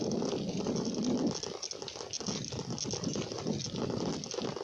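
Bicycle riding noise heard from a phone held low by the front wheel: irregular rattling and patter from the bike over the road, mixed with rough wind and handling noise on the microphone.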